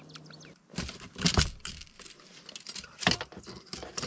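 Irregular metallic clicks and clinks of fishing pliers and a diving crankbait lure being handled while a fish is unhooked in a landing net, with a few duller knocks mixed in.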